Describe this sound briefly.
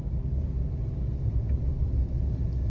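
Car driving slowly along a paved residential road: a steady low rumble of engine and tyre noise.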